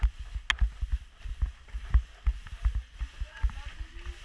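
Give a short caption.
Skis scraping and chattering over packed snow on a downhill run, with a dense string of low thuds and knocks as the skis ride over bumps.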